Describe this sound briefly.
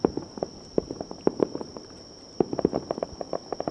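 Aerial fireworks crackling.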